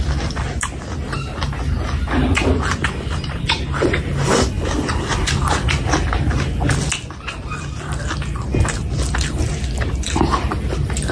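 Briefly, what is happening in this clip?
Close-miked eating: crisp crunches as a whole raw onion is bitten into.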